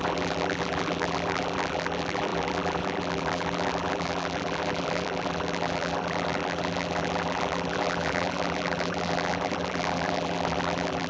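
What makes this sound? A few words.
river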